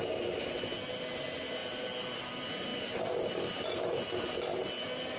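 Electric hand mixer running steadily, its beaters churning through thick mascarpone cheese and an egg and sugar mixture in a glass bowl, getting louder for a few moments about halfway through.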